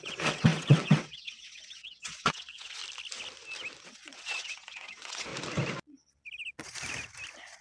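A woven plastic sack rustling and knocking as bananas and leaves are packed into it, with a few heavier knocks in the first second or so. Small birds chirp in the background.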